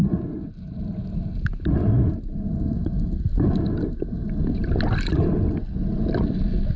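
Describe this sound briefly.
Water sound heard through an underwater camera.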